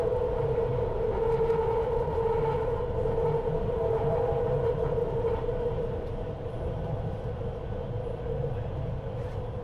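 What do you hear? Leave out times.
BART train car heard from inside while running at speed: a continuous low rumble of wheels on track with a steady whining tone.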